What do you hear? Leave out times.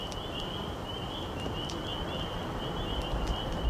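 A night chorus of calling animals: one continuous high-pitched, rapidly pulsing trill that never breaks, over a soft outdoor hiss.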